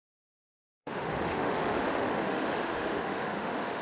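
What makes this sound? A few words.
camera microphone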